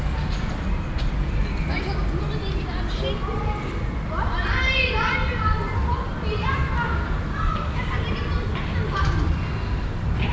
Ostviertel, Essen, Deutschland - essen, frida levy school yard
At the school yard of the Frida-Levy school. The sound of the schoool bell and the voices of the pupils entering the school yard.
An der Frida Levy Gesamtschule. Der Klang der Pausenglocke und die Stimmen von Schulkindern auf dem Schulhof.
Projekt - Stadtklang//: Hörorte - topographic field recordings and social ambiences